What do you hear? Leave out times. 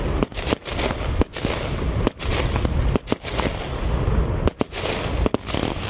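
Fireworks display: a rapid, continuous barrage of bangs and crackling.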